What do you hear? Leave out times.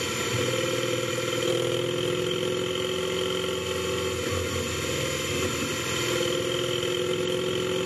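Motorcycle engine running steadily at cruising speed, heard from a helmet-mounted camera.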